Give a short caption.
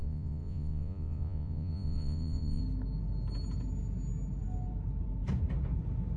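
Alstom NS-93 rubber-tyred metro train running into a station, heard from inside the car.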